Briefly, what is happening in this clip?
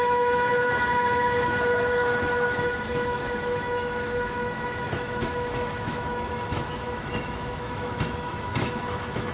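Newag Dragon electric locomotive pulling away with a loaded coal train.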